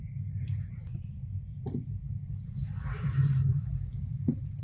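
A few sharp clicks and light metal handling noise from a small titanium keychain flashlight being worked in the hands and switched, with a short scratchy rubbing sound near the middle, over a low steady hum.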